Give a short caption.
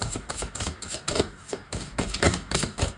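Tarot cards being shuffled and handled.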